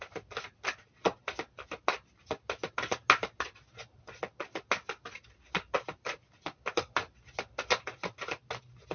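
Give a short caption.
A deck of tarot cards being shuffled by hand.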